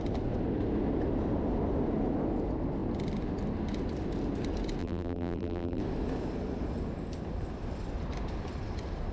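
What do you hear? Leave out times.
City street traffic and road rumble heard from a moving bicycle, with scattered light clicks.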